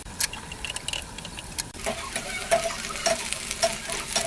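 Battered cauliflower pakoras deep-frying in hot oil: a steady sizzle full of crackles and pops. From about one and a half seconds in, a run of fairly regular ticks comes through, roughly two a second.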